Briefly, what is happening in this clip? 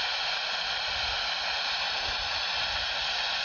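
SB7 spirit box sweeping through radio stations, giving out a loud steady hiss of static.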